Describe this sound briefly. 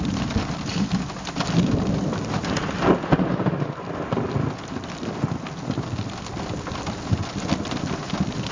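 Thunderstorm.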